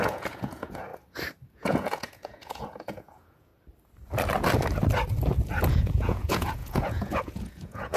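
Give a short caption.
A pit bull-type dog playing fetch with its toy: breathing, snuffling and scuffling on the ground in irregular bursts, with sharp knocks.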